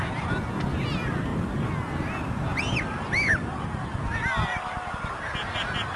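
Short, high, bird-like calls, with two louder arching calls about two and a half seconds in, over a steady low rumble.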